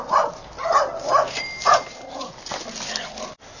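A small dog barking repeatedly: several quick yappy barks over the first two seconds, then quieter. A short high beep sounds about one and a half seconds in.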